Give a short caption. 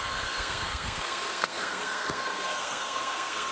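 INSE S610 cordless stick vacuum running steadily while vacuuming carpeted stairs.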